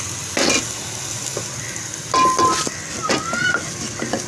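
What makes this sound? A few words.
cooking pot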